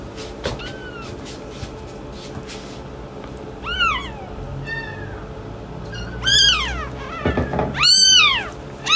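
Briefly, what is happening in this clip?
Newborn kittens mewing: a series of high cries that rise and fall in pitch.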